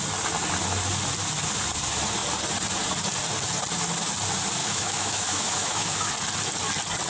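Flour-coated chicken pieces deep-frying in hot oil in a wok: a steady sizzle with scattered crackles and pops.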